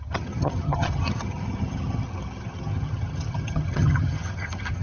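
A car tyre crushing cardboard drink cartons on asphalt: a few sharp cracks and pops in the first second and a loud crack about four seconds in, over the car's low steady engine hum.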